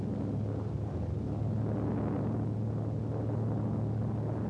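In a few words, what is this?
aircraft engine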